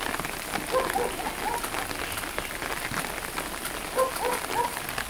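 Rain pattering steadily on umbrellas, with scattered drop ticks throughout and a faint voice heard briefly twice.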